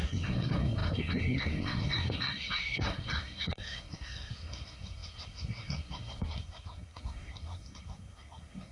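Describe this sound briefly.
Wind buffeting the microphone.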